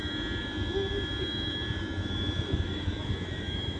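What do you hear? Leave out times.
Electric locomotive E68066 creeping forward while shunting, its electrical equipment giving a steady high whine over a low hum.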